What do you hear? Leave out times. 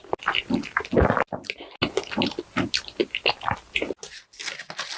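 Close-miked chewing of crisp food: crunchy bites and chewing come in two long runs.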